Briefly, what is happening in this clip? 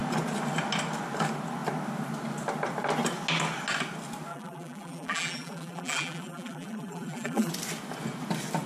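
Steel pry bar clinking and scraping against the axle's inner joint and the transaxle case in irregular metallic clinks and knocks, as a stuck front axle shaft is pried out of the transaxle.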